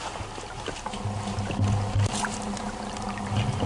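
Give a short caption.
Small creek trickling faintly over shallow stones.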